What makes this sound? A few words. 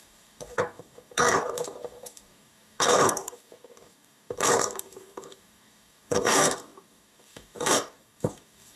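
steel balls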